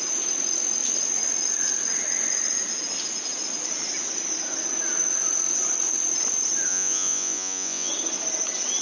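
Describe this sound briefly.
Insects trilling in one steady high-pitched drone, with faint short chirps scattered through it.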